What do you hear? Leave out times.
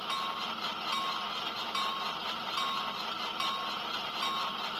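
A model locomotive sound decoder playing a diesel locomotive bell, from the model's small speaker.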